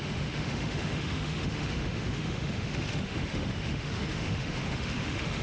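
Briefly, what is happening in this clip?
Piper J-3 Cub's engine running throttled back on a landing approach, heard from inside the open cockpit with wind rushing past.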